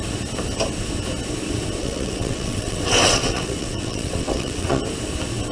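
Room tone: a steady low hum, with a short soft hiss about two and a half seconds in.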